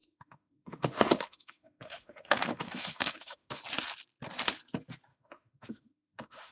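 Plastic shrink-wrap being torn and crinkled off a sealed cardboard trading-card box, in irregular crackling bursts.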